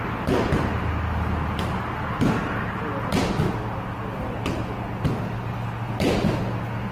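Medicine ball striking a gym wall and being caught during wall-ball reps: sharp thuds every second or few, some in quick pairs a quarter-second apart, the loudest about two seconds in. A steady low hum runs underneath.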